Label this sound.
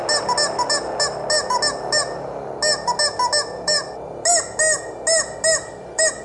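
rubber chicken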